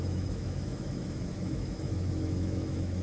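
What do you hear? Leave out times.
De Havilland Canada DHC-6 Twin Otter floatplane's Pratt & Whitney PT6A turboprop engines running, heard from inside the cabin.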